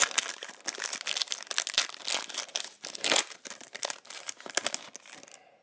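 Foil wrapper of a Donruss football trading-card pack being torn open and crinkled by hand: a dense run of crackling that stops about five and a half seconds in.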